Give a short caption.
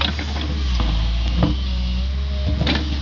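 New Holland excavator's diesel engine running steadily while its hydraulic breaker hammer clanks and knocks against the ground and roots.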